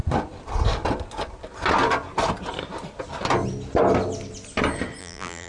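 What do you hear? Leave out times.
A thin metal sheet being cut with a machete: irregular scrapes, crinkles and knocks as the blade works through the flexing sheet on a wooden board.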